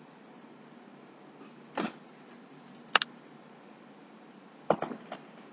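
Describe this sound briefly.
A few short sharp clicks or knocks over a faint steady hiss.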